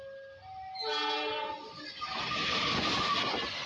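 Passenger train passing close by: a multi-tone horn sounds for about a second, then the loud rushing and rattle of the carriages' wheels on the rails.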